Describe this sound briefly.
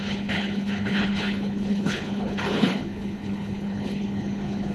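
Background kitchen noise: a steady low hum with scattered knocks and clatter.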